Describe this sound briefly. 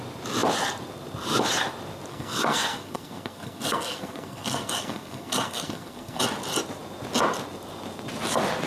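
Chef's knife dicing peeled mango into cubes on a wooden cutting board.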